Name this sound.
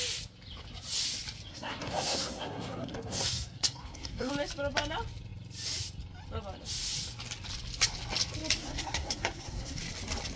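broom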